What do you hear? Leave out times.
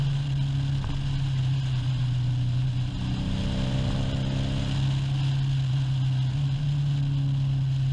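Motorcycle engine running at road speed while riding, its pitch shifting up and down in steps several times.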